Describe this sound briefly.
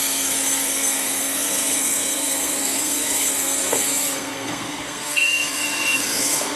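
A hydraulic plastic injection moulding machine running.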